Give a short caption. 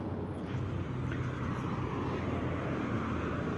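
City street traffic.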